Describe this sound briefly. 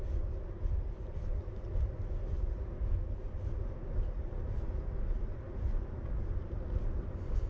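Steady low outdoor rumble, strongest in the bass and wavering in level, with no distinct events.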